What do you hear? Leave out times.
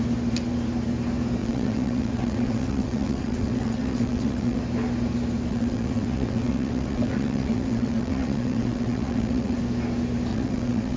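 A steady low hum of constant pitch from a small electric motor running.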